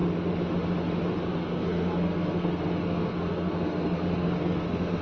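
A steady mechanical hum with a constant low drone and an even whir on top, unchanging throughout.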